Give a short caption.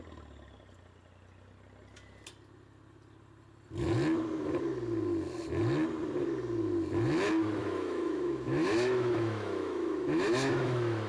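A BMW M4 (F82)'s twin-turbo inline-six is revved at standstill through a Rowen full-titanium straight-through exhaust with no catalyst.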